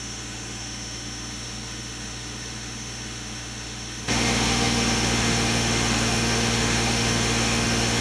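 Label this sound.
tractor engine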